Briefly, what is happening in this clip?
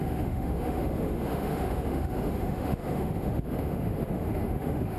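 Motorcycle riding at steady road speed, heard from a camera mounted on the bike: a continuous mix of engine, tyre and wind noise with a faint steady whine underneath.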